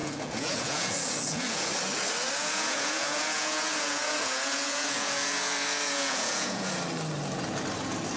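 Drag cars doing burnouts at the start line: engines revving with the hiss and squeal of spinning rear tyres. The revs climb and hold high from about three to six and a half seconds in, then drop back.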